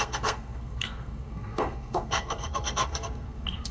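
Metal scratching tool scraping the latex coating off a scratch-off lottery ticket in quick, short, repeated strokes, with a few sharper clicks as the tool catches.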